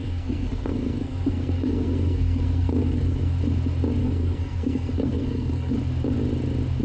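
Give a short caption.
Domestic cats purring steadily: a mother cat nursing her young kittens, a continuous low purr with an uneven pulsing texture.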